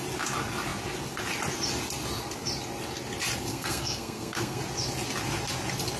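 Grated coconut being kneaded and squeezed by hand in water in a plastic basin: faint wet squishing with soft, irregular clicks and crackles, and a few faint high squeaks now and then.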